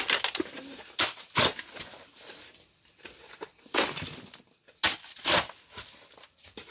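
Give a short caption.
A steel shovel digging and scraping damp, clayey soil, with clods of earth thudding into a metal wheelbarrow: irregular strikes and scrapes, with a few heavier thuds among them.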